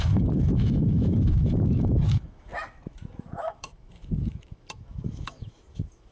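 Wind buffeting a camera microphone: a loud, steady low rumble that cuts off abruptly about two seconds in. After it come only scattered faint clicks and a few brief short sounds.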